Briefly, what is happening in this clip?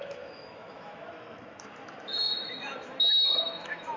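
Murmur of voices in a large sports hall.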